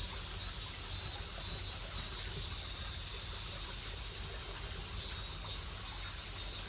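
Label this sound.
cicada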